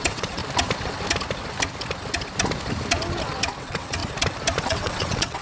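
Stationary engine running slowly, with sharp, fairly regular beats about twice a second.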